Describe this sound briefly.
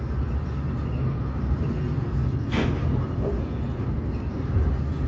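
DR1A diesel multiple unit running, heard from inside the passenger car, a steady low rumble as the train moves off slowly from the station.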